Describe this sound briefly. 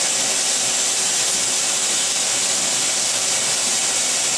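Vacuum cleaner running steadily, its hose nozzle held to a circuit board and drawing air through the board's holes: a steady hiss. It is sucking excess conductive ink out of the through-holes so that they are clear before copper plating.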